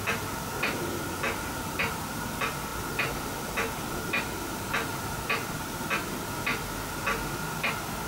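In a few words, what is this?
clock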